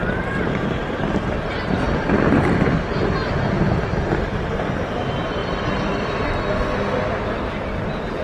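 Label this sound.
outdoor ambience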